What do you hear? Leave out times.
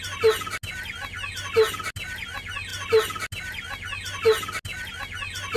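Chickens clucking.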